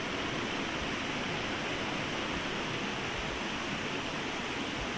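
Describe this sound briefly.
Water of a small river waterfall pouring over rocks into a pool, a steady rushing hiss.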